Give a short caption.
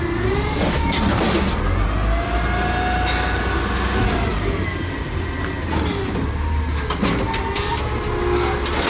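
Natural-gas automated side-loader garbage truck running while its hydraulic arm grabs, lifts and dumps wheelie carts: steady engine rumble, a rising and falling hydraulic whine, and repeated clattering knocks of the carts against the arm and hopper.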